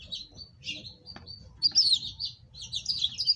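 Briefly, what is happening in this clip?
House finches chirping.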